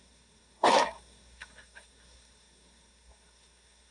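A single short, loud vocal burst about a second in, against a quiet room.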